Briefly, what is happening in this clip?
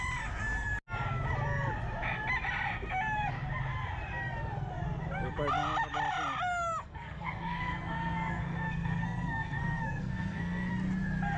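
Many gamecock roosters crowing and clucking all around, their crows overlapping.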